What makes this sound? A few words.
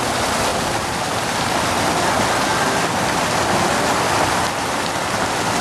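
fountain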